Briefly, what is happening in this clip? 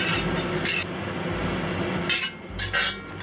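Metal spatula scraping repeatedly across a cast iron wok, a series of short scrapes as stir-fried bamboo shoots are scooped out of the pan.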